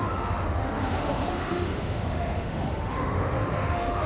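Noisy ambience of a large indoor hall: a steady low rumble with indistinct voices in the background. A hiss starts about a second in and stops about two seconds later.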